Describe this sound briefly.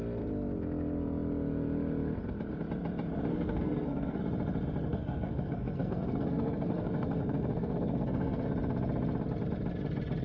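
Scooter engine heard from the bike itself while it rides slowly over grass, the revs rising and falling again and again as the throttle is worked.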